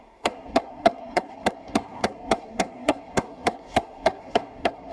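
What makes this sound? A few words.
hammer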